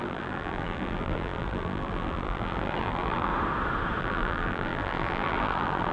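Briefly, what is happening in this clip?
Canadian Pacific freight train's diesel locomotives working up the grade, heard from a distance as a steady engine drone mixed with the noise of the rolling train.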